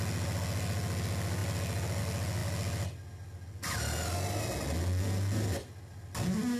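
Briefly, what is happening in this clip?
Loud, steady distorted drone from a live band's guitar and bass amplifiers, held between songs.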